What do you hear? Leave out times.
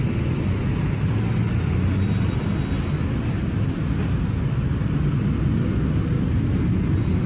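Tuk-tuk engine running and revving in city traffic, heard from inside the open cab.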